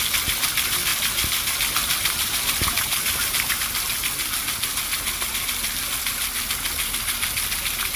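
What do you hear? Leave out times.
Steady rush of splashing water with a fast, even flutter.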